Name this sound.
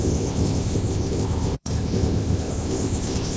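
background noise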